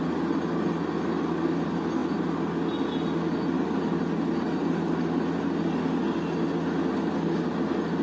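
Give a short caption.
Borewell drilling rig running loud and steady while water and slurry blow out of the bore.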